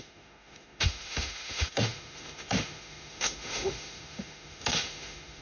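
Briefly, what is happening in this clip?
Machete chopping into dry wood.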